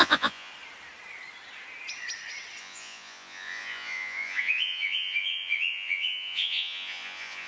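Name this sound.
bird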